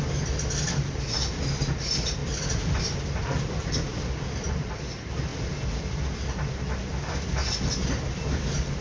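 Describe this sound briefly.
Passenger train running on the rails, heard from inside the carriage: a steady low rumble of wheels and running gear, with scattered irregular clicks from the track.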